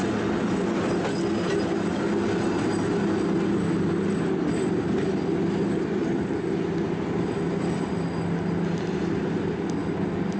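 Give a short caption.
TGM6V diesel shunting locomotive approaching and passing close.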